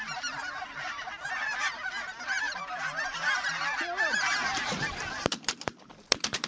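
A large flock of snow geese calling overhead, many overlapping high honks. About five seconds in, a rapid volley of shotgun shots from several guns breaks out as the hunters open fire on the flock.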